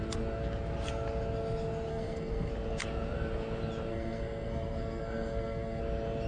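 A steady motor hum that rises in pitch as it comes up to speed, then holds level, over low wind rumble, with a few sharp clicks.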